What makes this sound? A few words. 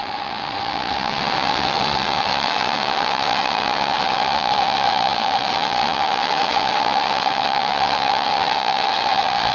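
electric train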